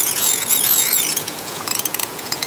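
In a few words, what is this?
fly tying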